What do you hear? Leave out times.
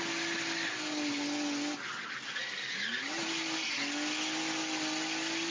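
Nissan 200SX's turbocharged RB25DET straight-six, heard from inside the cabin through a screamer pipe, revved hard over and over, each climb levelling off and held near the rev limiter. Tyres squeal in places as the car slides.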